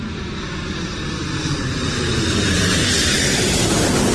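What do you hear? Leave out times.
Twin-engine jet airliner flying low overhead. Its engine noise swells steadily louder as it comes over.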